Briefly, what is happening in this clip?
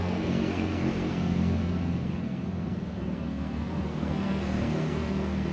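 A motor vehicle engine and road traffic noise.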